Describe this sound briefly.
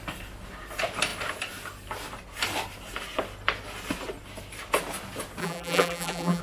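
Scattered clicks, knocks and fabric rubbing from a paramotor harness as a foam-padded carbon fiber seatboard is worked into its seat by hand.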